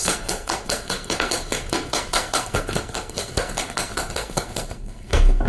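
Tarot cards being shuffled by hand: a fast, even run of light card slaps, about eight a second, that stops about five seconds in, followed by a louder rustle of the cards near the end.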